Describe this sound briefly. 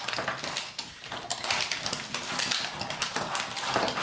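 Several Thomas & Friends toy trains pushed and scrubbed back and forth together through wet paint on a canvas: a continuous scraping and clattering, full of small clicks.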